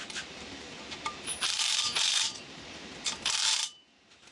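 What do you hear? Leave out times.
Milwaukee cordless ratchet running in repeated short bursts, backing off the nuts that hold a brake rotor, mixed with sharp metallic clinks.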